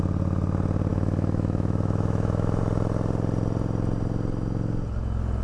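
Yamaha Virago 1100's V-twin engine with Vance & Hines exhaust pipes running smoothly under way, heard from the rider's seat. About four and a half seconds in, the note drops.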